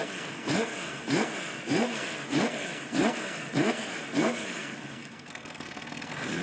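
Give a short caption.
Honda CBX's air-cooled inline-six engine being revved with the bike standing.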